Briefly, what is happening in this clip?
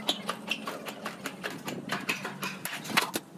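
Hand tin snips cutting thin steel sheet.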